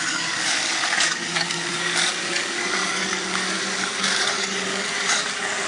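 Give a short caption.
Plastic toy train running along plastic track and shoving a toy-block wagon.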